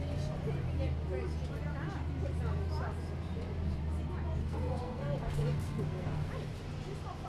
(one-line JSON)
{"title": "neoscenes: 433 bus from Millers Point", "date": "2010-09-12 08:22:00", "latitude": "-33.86", "longitude": "151.21", "altitude": "65", "timezone": "Australia/Sydney"}